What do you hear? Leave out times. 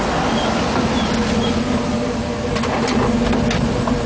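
1998 GMC Sierra K1500's 5.7-litre 350 V8 running through a Flowmaster muffler: a steady, low exhaust drone at an even engine speed as the truck drives past.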